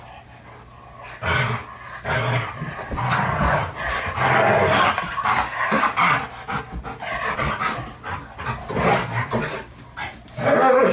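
Two dogs play-fighting, one an Airedale terrier, making irregular growls, grumbles and panting that sound like an old man.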